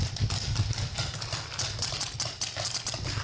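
Quick, uneven running footsteps on a packed dirt field, close to the microphone, with clattering from carried paintball gear.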